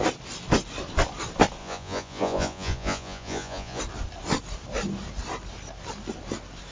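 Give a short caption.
A duster wiping marker off a whiteboard.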